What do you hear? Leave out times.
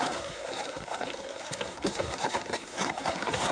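Segway X260 electric dirt bike ridden over a rough dirt trail: steady riding noise with rattles and knocks from the bike jolting over bumps.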